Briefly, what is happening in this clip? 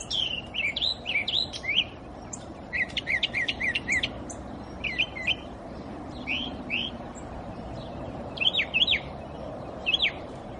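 Small songbirds chirping in quick runs of short, high, sweeping notes, over a steady low background hum.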